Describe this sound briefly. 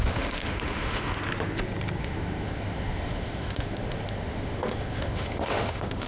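Scattered clicks, knocks and scrapes of hands moving plastic and hose parts around a car's engine bay, over a steady low rumble.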